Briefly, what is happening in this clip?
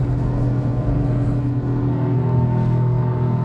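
The Airbus A350-900's two Rolls-Royce Trent XWB turbofans, heard from inside the cabin, spooling up to takeoff thrust.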